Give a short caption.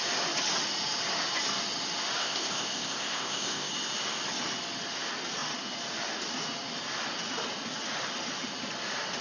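Automatic sheet-fed die-cutting press running at production speed.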